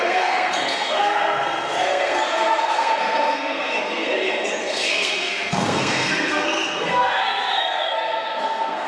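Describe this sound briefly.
Indoor volleyball play in an echoing sports hall: a volleyball being struck and bounced again and again, short squeaks of shoes on the court, and players calling out.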